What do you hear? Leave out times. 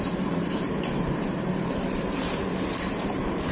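Someone eating by hand: fingers tearing paratha and scooping curry from a plate, and chewing, with a few short, sharp smacks or clicks over a steady background hum.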